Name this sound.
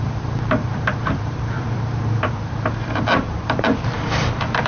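hose clamp pliers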